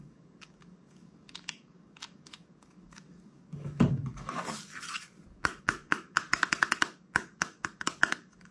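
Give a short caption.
Hands working clear slime.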